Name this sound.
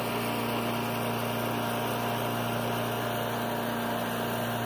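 lawn mower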